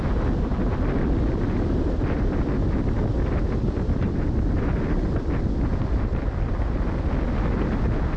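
Steady wind buffeting the microphone on a cruise ship at sea, with the rush of sea water underneath.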